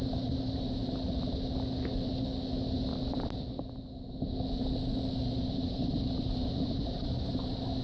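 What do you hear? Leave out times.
Underwater river ambience: a steady low rumble and hum with scattered faint clicks and ticks.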